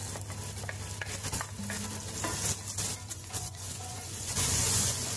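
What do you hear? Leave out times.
Sliced onion and garlic sizzling in hot oil as they are sautéed in a coated pot, with a wooden spoon scraping and knocking against the pan while stirring.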